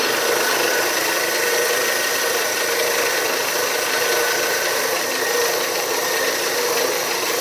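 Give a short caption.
Bench scroll saw running, its reciprocating blade cutting a thin wooden strip along a paper letter pattern.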